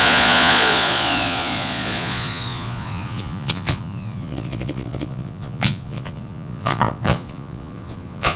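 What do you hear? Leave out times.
Upright vacuum cleaner running on carpet.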